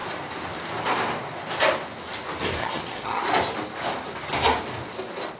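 Latex balloons rubbing against each other in irregular strokes as one balloon is tied onto a cluster of others.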